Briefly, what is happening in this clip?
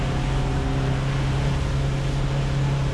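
Off-road vehicle's engine running at a steady pitch as it drives through shallow floodwater, with water splashing up around the wheels.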